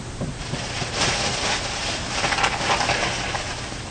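Plastic bag and snack packaging crinkling and rustling as someone rummages through a bag of snacks, starting about half a second in.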